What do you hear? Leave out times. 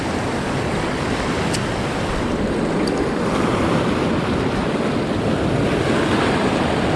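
Sea surf and wind blowing on the microphone.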